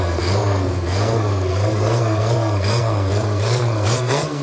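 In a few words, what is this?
car engine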